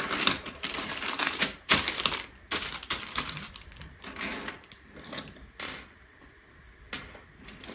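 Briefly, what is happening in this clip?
LEGO pieces being handled: small hard plastic parts clattering and clicking, with rustling like a plastic parts bag.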